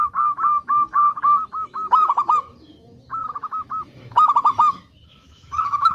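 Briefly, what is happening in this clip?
Zebra dove (perkutut) cooing.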